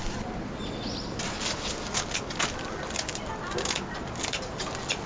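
Kitchen scissors snipping the crisp overflowed batter off the edge of a freshly cooked waffle: a run of sharp, irregular snips and crackles starting about one and a half seconds in.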